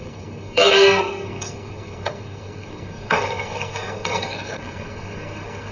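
Steel ladle knocking against a metal kadhai while stirring boiling sugar syrup, over the steady hiss of the bubbling syrup. The loudest knock, about half a second in, rings briefly; a few lighter knocks follow, with a sharp one near the middle.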